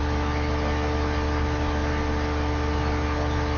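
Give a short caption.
Steady electrical hum, several constant tones over a faint hiss: background noise of the recording chain.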